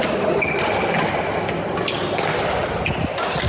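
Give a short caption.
Badminton rally: sharp racket strikes on the shuttlecock and short shoe squeaks on the court mat, echoing in a large hall, with voices in the background.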